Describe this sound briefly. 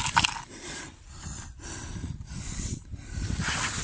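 A man's heavy panting and grunts as he scrambles over a pile of rubble, with irregular scrapes and knocks of loose stones and handling noise.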